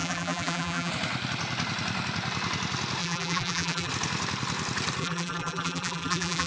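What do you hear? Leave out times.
Small engine of a mini double-drum vibratory road roller running steadily, with a fast, even chug.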